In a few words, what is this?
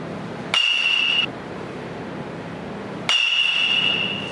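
baseball bat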